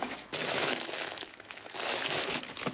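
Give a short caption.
Plastic food packaging and cellophane crinkling and rustling as a gloved hand rummages through packaged food in a wheelie bin, in irregular bursts of crackling that come and go.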